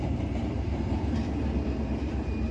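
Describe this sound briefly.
Bangladesh Railway diesel locomotive and its train of passenger coaches passing close by.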